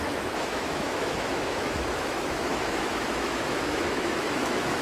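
A river rushing, a steady, even rush of flowing water.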